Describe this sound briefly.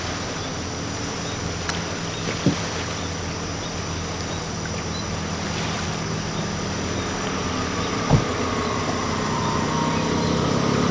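Engine hum from a distant motor under a steady outdoor hiss.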